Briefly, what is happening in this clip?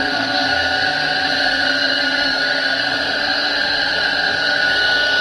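Electric power-feed motor driving an RF-31 mill/drill's table along the X-axis.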